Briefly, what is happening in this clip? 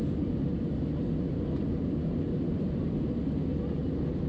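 Steady low drone of an Airbus A320 in flight, engine and airflow noise heard inside the passenger cabin.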